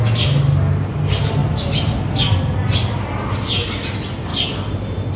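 Sparrows chirping: a string of short, high chirps, roughly one a second, over a low steady hum.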